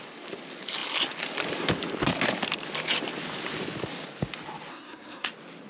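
Aluminum foil crinkling and rustling as it is handled and folded, with irregular sharp crackles. The loudest crackle comes about two seconds in.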